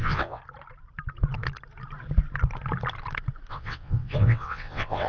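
Sea water sloshing, gurgling and splashing around an action camera bobbing at the surface, its lens dipping in and out of the water, with many small uneven splashes.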